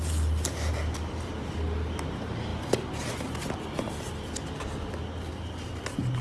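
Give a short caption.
Cardboard smartphone box being handled and opened: scattered light clicks, taps and crinkles of card and paper as the sleeve is worked off and the inner box slid out, over a low steady hum.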